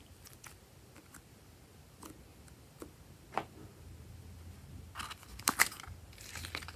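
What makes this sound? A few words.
slime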